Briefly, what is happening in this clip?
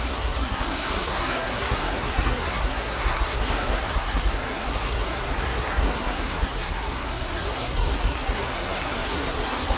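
Steady rush of ocean surf on a beach, with wind buffeting the microphone in uneven low gusts.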